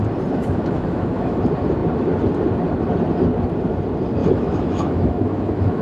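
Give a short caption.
Steady road and engine noise inside the cabin of a moving car.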